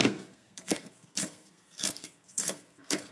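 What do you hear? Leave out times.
A kitchen tap runs over green onions as they are rinsed and handled, with the leaves rustling.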